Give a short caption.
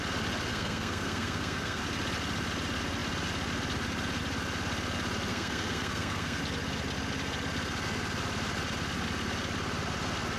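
Engine of a 7¼-inch gauge BR Class 03 outline miniature shunting locomotive running steadily as the loco travels along the track, heard close up from on board. The pitch stays even, with no revving or stops.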